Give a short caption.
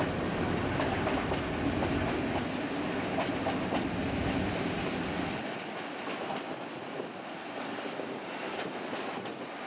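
Colas Rail Freight Class 56 diesel locomotive and its tank wagons passing close by on jointed track and pointwork.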